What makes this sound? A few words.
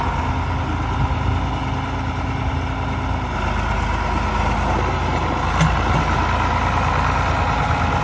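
tractor engine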